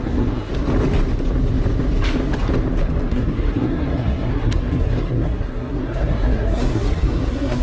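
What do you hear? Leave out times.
Subway train running between stations: a steady low rumble under a constant hum.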